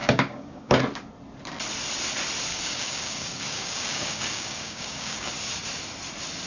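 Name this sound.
steam jets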